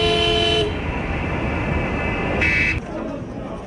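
Car horns honking in a street motorcade. One long steady horn blast stops about a second in, traffic noise follows, and a second short honk sounds near the three-second mark.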